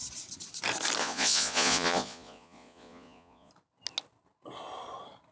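A phone's microphone is being rubbed and handled, giving a loud crackling rustle for about two seconds. About three and a half seconds in there are two sharp clicks, then a short, softer rustle.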